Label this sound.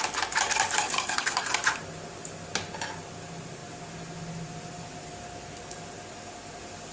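egg beating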